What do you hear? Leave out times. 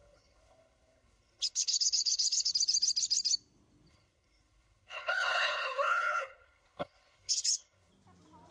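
Sogon songbird singing.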